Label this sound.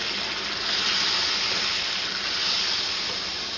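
sizzling gravy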